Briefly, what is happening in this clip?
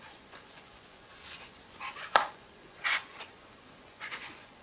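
Stiff paper pages of a photobook being handled and turned.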